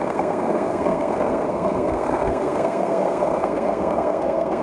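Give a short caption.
Skateboard wheels rolling steadily over an asphalt path, a continuous rolling rumble.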